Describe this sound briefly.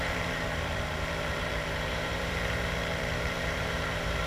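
Powered paraglider's (paramotor's) engine and propeller running steadily in flight.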